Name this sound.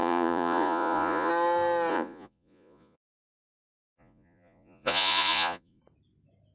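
farm animals and bird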